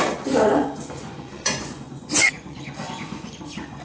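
Steel spoon stirring a thick curd masala in an aluminium pressure cooker, with one sharp ringing metallic clink about two and a half seconds in as the spoon strikes the pot.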